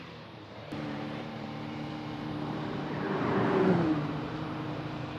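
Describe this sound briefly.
Ferrari Testarossa engine running hard.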